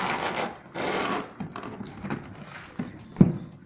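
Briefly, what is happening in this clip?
A knife cutting the packing tape on a cardboard box.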